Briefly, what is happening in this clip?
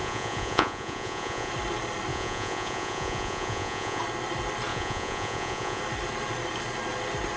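KitchenAid Classic Plus stand mixer running steadily, its flat beater creaming butter, sugar and eggs in a stainless steel bowl.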